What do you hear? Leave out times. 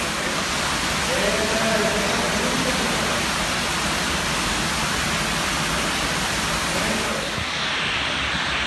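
Steady rush of running water filling the space.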